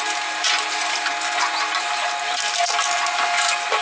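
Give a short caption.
Eating sounds: metal forks scraping and tapping in aluminium foil trays of macaroni béchamel, with wet squishy chewing noises. Short irregular clicks throughout.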